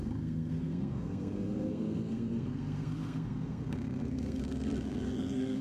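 Yamaha MT-09's three-cylinder engine through a Yoshimura R55 slip-on exhaust, riding under way with the revs rising and easing about a second in, mixed with the engines of other motorcycles close by; another engine note joins about four seconds in.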